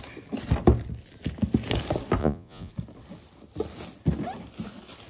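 Plastic shrink-wrap being pulled off a cardboard game box and crumpled in the hand, with the box knocking and tapping on a wooden table in irregular bumps.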